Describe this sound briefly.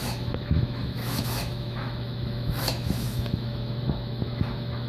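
Kitchen knife slicing a red onion on a cutting board.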